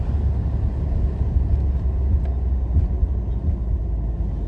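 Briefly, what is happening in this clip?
Talbot Talisman motorhome on the move: a steady, heavy low engine and road rumble.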